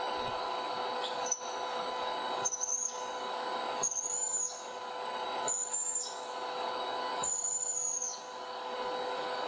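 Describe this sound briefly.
Seat-and-guide machine's spindle running with a steady hum while a chamfer cutter is pecked into a drilled pin hole in the aluminium engine block. Each peck gives a high whine: one brief touch.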